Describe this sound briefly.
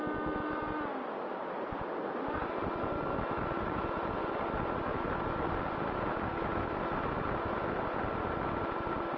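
Freewing F-86 Sabre RC jet's electric ducted fan whining over heavy wind rush and buffeting on its onboard camera's microphone in flight.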